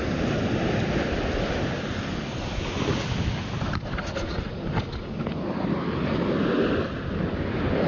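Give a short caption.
Surf breaking and washing up a sandy beach, with wind buffeting the microphone.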